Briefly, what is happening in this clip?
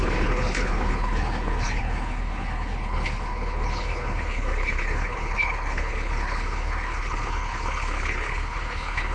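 Farm tractor's diesel engine running steadily under load while it pulls a tine cultivator through ploughed soil.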